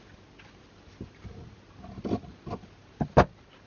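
Scissors cutting silk fabric strips: a few short snips and knocks spaced out over the seconds, the loudest two close together just before the end.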